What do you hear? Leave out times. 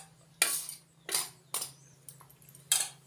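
Stainless steel serving ware clinking and knocking: a spoon against steel bowls and plates, and steel bowls set down on and lifted from a steel pot, in repeated irregular clinks, some briefly ringing. A low steady hum runs underneath.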